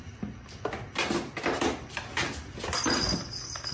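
Kittens playing: a run of irregular soft thumps and scuffles starting about half a second in.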